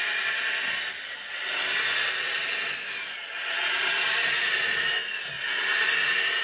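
Simulated engine sound from a Servonaut SM3 sound module in a radio-controlled Bruder Volvo A60H dump truck model, revving up and down as the model drives and turns, mixed with the whir of its electric drive.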